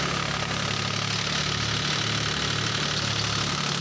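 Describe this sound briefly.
Tractor-driven paddy thresher running: the Mahindra 275 DI tractor's diesel engine runs at a steady speed, with the threshing drum spinning and straw blowing out of the chute.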